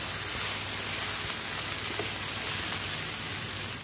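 Stir-fried Hakka noodles sizzling steadily in a hot pan over a high flame while being tossed with a spatula.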